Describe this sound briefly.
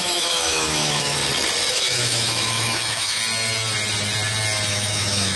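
Ryobi corded angle grinder with a cut-off wheel cutting through the frame rail of a sunroof glass panel. The motor's pitch sags and recovers again and again as the wheel bites into the rail.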